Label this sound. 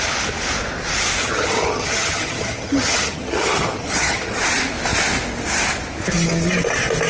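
broom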